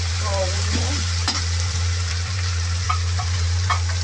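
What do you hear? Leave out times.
Chopped onion, tomato and green chilli sizzling as they fry in oil in a pan, with a spatula stirring and clicking against the pan, often in the first part and only now and then later. A steady low hum runs underneath.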